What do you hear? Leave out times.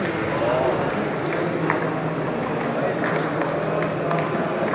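Table tennis balls clicking against the tables and bats in quick, irregular strokes from rallies on several tables, over steady background talk.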